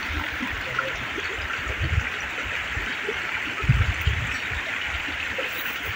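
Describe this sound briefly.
Small stream flowing with a faint, steady trickle.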